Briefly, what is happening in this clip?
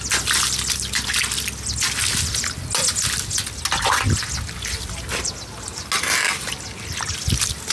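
Muddy water trickling and sloshing as it drains into a partly cleared culvert pipe, with irregular splashes and scrapes as a long-handled tool is worked through mud and debris at the pipe's mouth.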